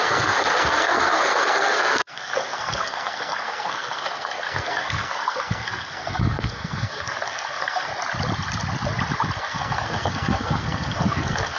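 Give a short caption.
Shallow river rushing over a riffle, a steady hiss of running water.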